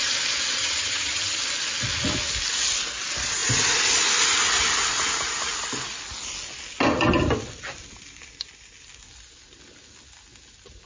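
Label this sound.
sizzling oil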